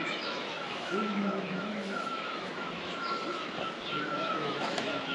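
Birds calling outdoors: short calls repeating about every half second, with small higher chirps, over a steady background hiss.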